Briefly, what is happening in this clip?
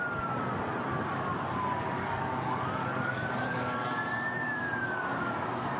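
An emergency vehicle siren wailing in slow cycles.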